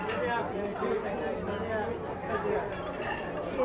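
Steady murmur of many diners talking at once in a large dining hall, with no single voice standing out.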